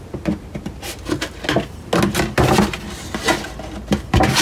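Paper rustling with light taps and knocks as a handmade paper envelope is handled and turned over on a cutting mat; a string of short, irregular noises, busiest in the middle and near the end.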